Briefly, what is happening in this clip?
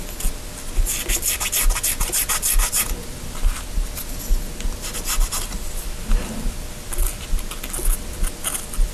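A quilling paper strip being drawn again and again over a quilling tool's metal needle to soften (condition) it, making quick, dry scratchy strokes. The strokes come in bursts.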